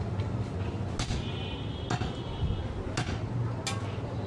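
A heavy butcher's knife chopping goat meat on a wooden stump block: five sharp chops at roughly one a second, each a hard knock of blade through meat into wood.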